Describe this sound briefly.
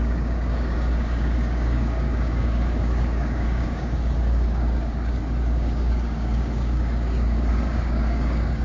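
Steady low rumble of the Irmãos Miranda riverboat's engines running as the boat comes in to port.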